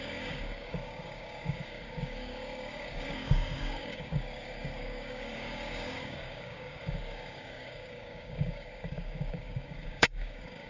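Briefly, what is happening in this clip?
Dirt bike engine running as the motorcycle climbs a rocky trail, with irregular low thumps from bumps and wind buffeting on the helmet-mounted camera.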